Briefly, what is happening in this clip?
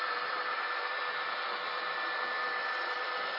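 Model General Electric diesel locomotive's sound decoder playing a diesel engine running at full power, over a steady whir of running model trains.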